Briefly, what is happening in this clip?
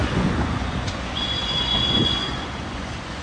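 Busy city street traffic: engines and tyres of passing vehicles, swelling as they go by, with horns tooting several times.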